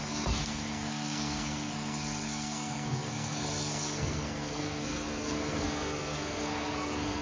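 High-pressure car-wash sprayer running steadily: the pump's constant hum under the hiss of water jetting onto a car body.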